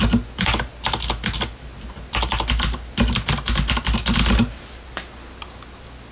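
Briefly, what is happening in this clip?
Typing on a Das Keyboard mechanical keyboard.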